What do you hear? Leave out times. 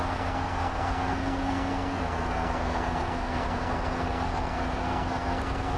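Michelin Anakee Wild 50/50 knobby front tire humming on highway tarmac at speed, a steady droning tone about as loud as the exhaust, over the motorcycle's engine and wind rush.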